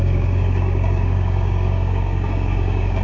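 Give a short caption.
Diesel engine of a JCB backhoe loader running with a steady, deep, even throb. After a sudden break, a farm tractor pulling a loaded trolley.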